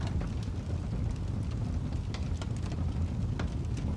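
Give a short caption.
Steady rain ambience: an even hiss over a low rumble.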